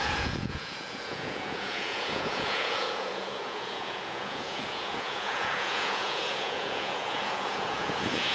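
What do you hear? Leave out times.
Boeing 737-800's CFM56-7B turbofan engines running at taxi power.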